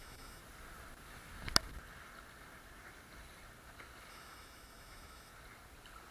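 Choppy sea water washing and slapping against a plastic fishing kayak's hull as it moves, a steady hiss, with one sharp knock about one and a half seconds in.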